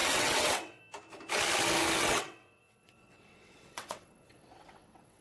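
Cordless impact driver run in two bursts of just under a second each, driving home the two bolts of a plow-angle bracket on the tractor's frame. A single light click follows a couple of seconds later.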